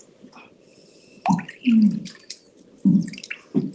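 A lull with faint room tone and a few short, scattered small sounds, the sharpest about three seconds in.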